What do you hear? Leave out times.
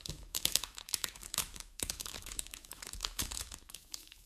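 Merchandise packaging crinkling and rustling in irregular short crackles as it is handled and opened.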